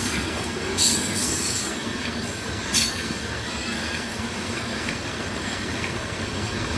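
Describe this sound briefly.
Loaded coal train cars rolling past.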